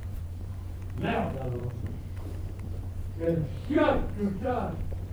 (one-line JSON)
{"title": "Salle Renoir, Projection en presence de J.M Straub", "latitude": "50.70", "longitude": "3.15", "altitude": "44", "timezone": "GMT+1"}